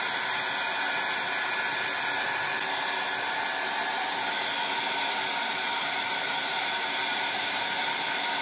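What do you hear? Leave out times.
Hair dryer blowing steadily.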